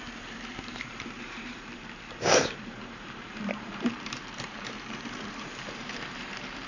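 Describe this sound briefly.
N gauge model diesel locomotive running round the track, its small electric motor giving a faint steady whirr with light ticking from the wheels.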